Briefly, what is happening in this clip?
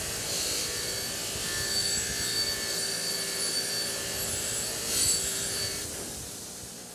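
A bench grinder's wire wheel spins with a steady hum while a rusty double-bit axe head is pressed against it, scratching the rust off the steel.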